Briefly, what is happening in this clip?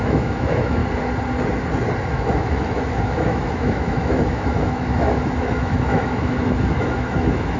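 JR Keiyo Line rapid electric train running at speed, heard from inside the passenger carriage: a steady running noise of wheels on rail, with a faint low hum that comes and goes.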